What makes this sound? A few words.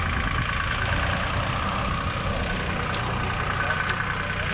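tractor engine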